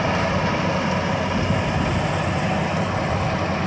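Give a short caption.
Rice combine harvester running steadily, its engine and machinery giving a continuous, unchanging hum.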